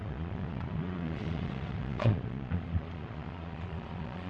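Mitsubishi Lancer 4G15 four-cylinder carbureted engine idling steadily with the air conditioning on, while the idle is being adjusted toward 800 rpm. A single sharp click sounds about two seconds in.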